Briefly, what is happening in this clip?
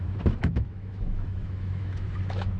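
Toyota Tundra pickup's engine running low and steady while reversing through shallow water on a boat ramp, with water washing around the tyres.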